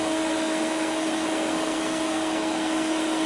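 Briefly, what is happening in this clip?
Sandblasting cabinet in use: compressed air drives abrasive media from a blast gun onto the rusty steel of a car's rear swing arm, giving a steady hiss over a constant hum.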